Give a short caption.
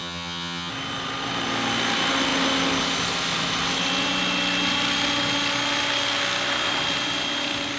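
Radio-controlled scale Robinson R22 model helicopter flying, its motor and rotor running steadily with a high whine.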